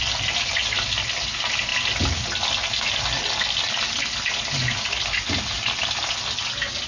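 Tilapia frying in hot oil in a wok, the oil sizzling steadily with a dense crackle of small pops.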